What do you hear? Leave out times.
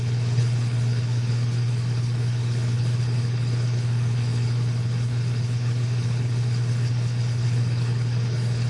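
Cessna 210's six-cylinder piston engine and propeller running steadily in flight, heard from inside the cockpit as an even, low drone.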